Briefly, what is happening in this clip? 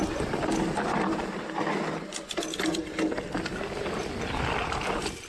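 Mountain bike ridden fast down a dirt forest singletrack: the tyres rumble over the rough ground while the bike rattles.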